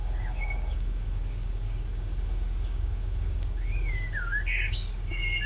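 A bird chirping short gliding calls: a couple near the start, then a quick run of them in the second half, over a steady low hum.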